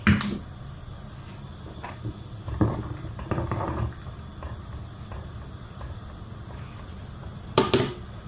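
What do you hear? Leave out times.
Immersion (stick) blender running in a pot of pumpkin soup with a whirring whine.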